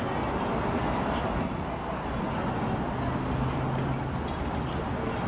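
Steady running noise of a moving bus, heard from on board: engine and road rumble with a rushing haze, and a steady low engine hum coming in about three and a half seconds in.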